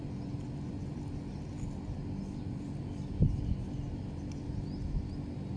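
A steady low machine hum, with a single sharp knock about three and a half seconds in.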